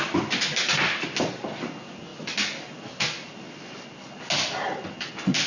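A bullmastiff puppy and an English mastiff puppy play-fighting: scuffling, with irregular clicks and knocks of paws, claws and bodies, the sharpest knock a little past halfway.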